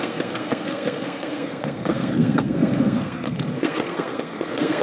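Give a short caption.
Skateboard wheels rolling over pavement, a continuous rumble broken by irregular sharp clacks as the board goes over cracks and bumps.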